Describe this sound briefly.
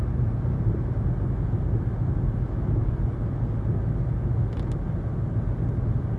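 Steady low rumble of a car's engine and tyres, heard from inside the cabin while driving along a road.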